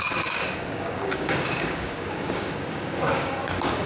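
Porcelain tableware clinking, a spoon or cup knocking against a small bowl. The first strike rings on briefly in the first half second, then a few lighter clinks follow.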